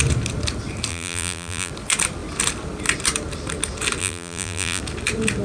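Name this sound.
fidget toy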